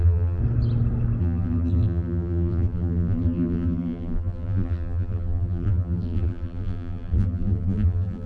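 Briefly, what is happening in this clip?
Outdoor street ambience dominated by the low rumble of road traffic.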